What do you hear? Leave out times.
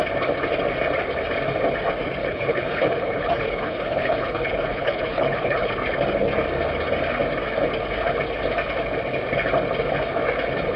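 Red fox eating from a dish, faint clicks of chewing and licking over a steady hum.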